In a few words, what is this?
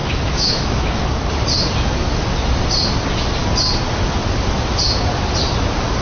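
bird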